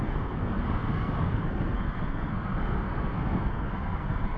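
Honda CB Twister 250 motorcycle at highway speed, around 100 km/h: steady wind rushing over the microphone with the single-cylinder engine running underneath, easing off slightly as the bike slows.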